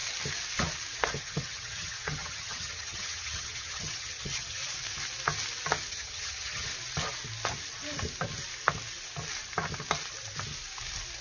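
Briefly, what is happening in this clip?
Chicken and sliced onions sizzling in a nonstick frying pan while a wooden spatula stirs them, knocking and scraping against the pan at an irregular pace over a steady hiss.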